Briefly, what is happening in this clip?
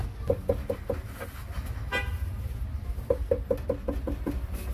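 Street traffic.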